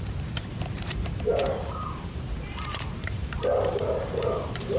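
A bird or animal calling in the background: short low calls, one about a third of the way in, then a run of four near the end. Light clicks from the camera's dial being turned are heard between them.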